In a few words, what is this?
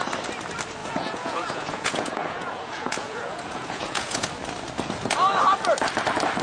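paintball marker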